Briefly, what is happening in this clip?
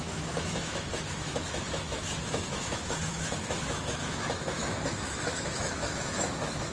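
Freight train of loaded open wagons rolling past at close range, steel wheels running over the rails in a steady, unbroken clatter.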